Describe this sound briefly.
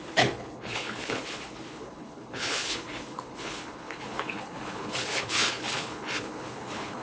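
Hand mixing and kneading stiff flour-and-water dough in a plastic bowl: dry rubbing and scraping of flour and dough against the bowl, with a few knocks of the bowl.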